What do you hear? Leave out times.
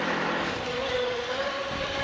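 Engine of a Mystic M radio-controlled model powerboat running at speed across the water.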